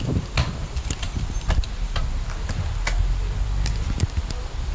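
Walking sounds picked up by a jostled camera: short clicks and knocks about every half second, over a steady low rumble of wind on the microphone.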